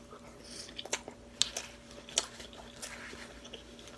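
Close-up mouth sounds of a soft flour-tortilla chicken taco being bitten and chewed: short wet clicks and smacks at irregular intervals. A faint steady hum runs underneath.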